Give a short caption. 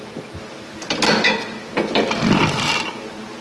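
The drill rig's 21-horsepower Honda engine running steadily in the background.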